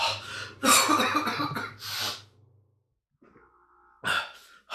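A man's sharp, audible breaths and gasps: a voiced gasp about a second in, a hissing exhale around two seconds, then short quick breaths near the end. A low hum stops about halfway.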